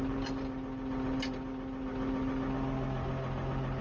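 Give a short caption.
Oliver 1955 tractor's engine running at low speed, heard from inside its cab.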